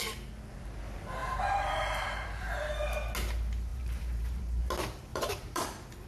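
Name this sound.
spatula and wok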